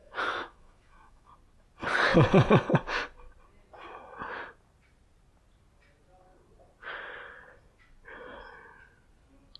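A person laughing briefly about two seconds in, a quick run of 'ha' pulses, with quieter breaths before and after.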